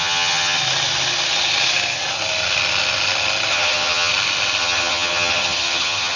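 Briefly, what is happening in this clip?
A machine running steadily: a slightly wavering whine over a loud hiss.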